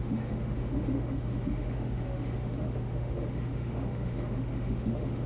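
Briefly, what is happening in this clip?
Steady rush and trickle of water circulating in a large overflow aquarium, with a steady low hum underneath.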